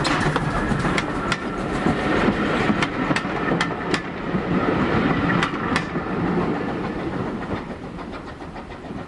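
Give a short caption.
GWR 6400 class pannier tank locomotive no. 6430 working a two-coach train.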